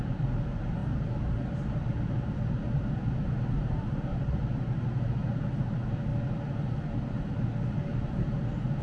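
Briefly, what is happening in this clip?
Interior running noise of a JNR 455/413 series electric multiple unit: a steady low rumble from the wheels and running gear with a faint steady hum, and a few faint clicks.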